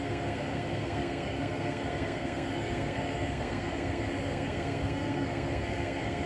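Distant vehicle engine running with a steady low hum, under a rushing noise.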